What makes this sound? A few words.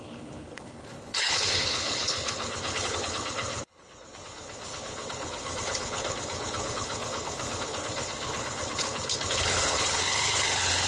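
motorcycle engine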